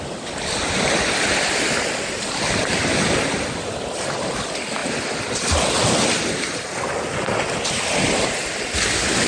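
Small sea waves breaking and washing up a sandy shore, with wind buffeting the microphone. A brief low thump about five and a half seconds in.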